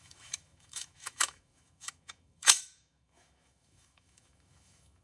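A 5.56 AR-style rifle fires once: a single sharp crack about two and a half seconds in, the loudest sound here. Several fainter clicks and pops come before it.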